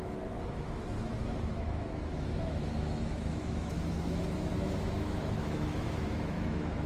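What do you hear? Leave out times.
Motor vehicle engines running in a city street.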